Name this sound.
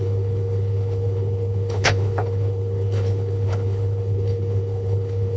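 cordless drill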